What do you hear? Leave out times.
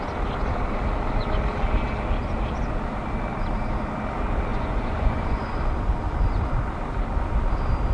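Heavy tractor unit's diesel engine running as it slowly hauls a loaded low-loader trailer.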